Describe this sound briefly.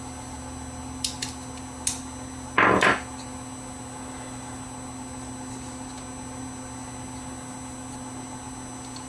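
Hands handling the small plastic parts and circuit boards of a security camera being taken apart.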